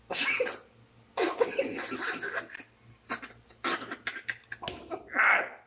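Men coughing and laughing in short, sudden bursts, with one longer burst near the end.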